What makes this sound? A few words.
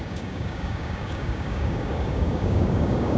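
surf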